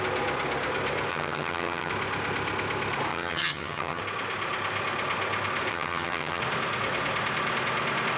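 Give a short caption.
Ford 2110 tractor's diesel engine running steadily as it pulls a drum core aerator through the turf.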